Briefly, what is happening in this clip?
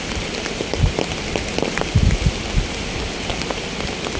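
Rain falling on a surface: a steady patter of drops.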